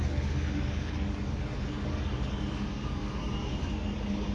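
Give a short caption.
Steady low drone of heavy construction machinery and road traffic engines running together.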